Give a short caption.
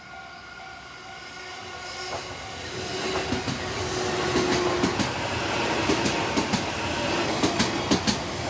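Level-crossing warning bell ringing while JR East E233-series electric trains pass close by, one after another, their wheels clacking over the rail joints.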